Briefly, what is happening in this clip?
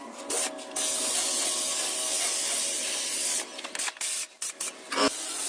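Compressed-air paint spray gun hissing as it lays clear coat onto car body panels.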